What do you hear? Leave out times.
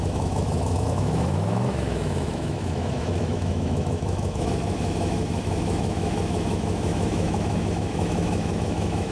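1967 Chevrolet Corvette's 427 big-block V8 with side-mount exhausts idling steadily just after being started.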